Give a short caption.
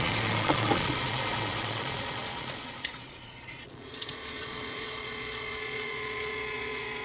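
A small motorized machine running steadily with a whirring, grinding hiss.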